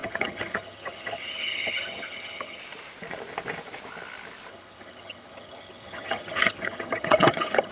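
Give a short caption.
Scuba diver breathing through a regulator, heard underwater.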